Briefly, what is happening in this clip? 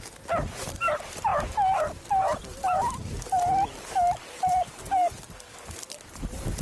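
Beagles baying on a rabbit's trail.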